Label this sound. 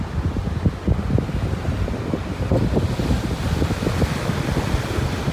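wind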